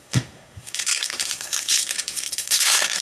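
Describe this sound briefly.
A few light clicks.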